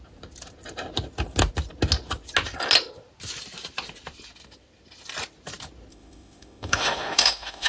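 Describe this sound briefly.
Stickers being peeled from a backing sheet and pressed onto small Playmobil plastic parts: intermittent peeling, rustling and light plastic clicks.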